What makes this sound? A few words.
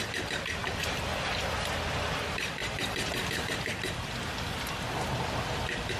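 spoon stirring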